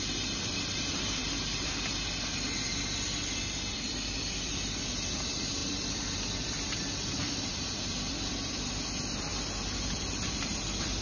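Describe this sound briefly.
Steady machinery noise of an insulating glass production line, with a strong hiss of air over the top.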